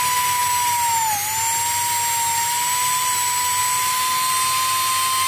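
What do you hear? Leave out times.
Royce handheld rotary tool running with a ridged wheel bit, grinding out the speaker recess in a motorcycle helmet's speaker housing.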